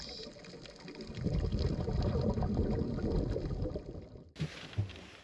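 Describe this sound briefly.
Water sloshing and gurgling against an action camera's housing, partly underwater.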